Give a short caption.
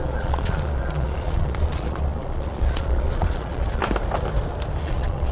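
Crows cawing in short bouts, a few times, calling out the people walking through the woods. Under them is a steady low rumble and scattered light crackles of footsteps on the forest floor.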